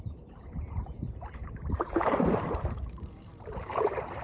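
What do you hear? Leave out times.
Outdoor ambience.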